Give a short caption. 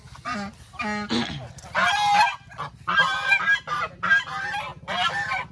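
Domestic geese honking.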